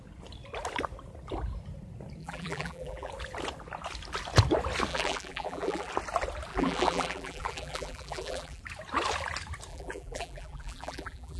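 Footsteps splashing and sloshing through a shallow creek, an uneven step or two each second, with one sharper splash about four seconds in.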